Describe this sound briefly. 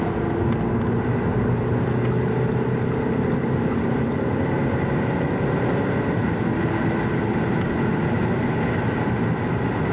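Audi A3 engine under hard acceleration at motorway speed, heard inside the cabin over heavy wind and tyre noise.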